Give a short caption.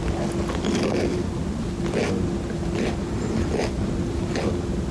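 Churro being bitten and chewed.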